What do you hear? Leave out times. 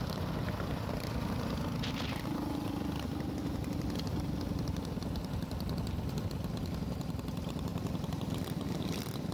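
Engines of a group of small motorcycles and mini bikes running as they pull away and ride in a pack, the engine pitch shifting as the bikes change speed.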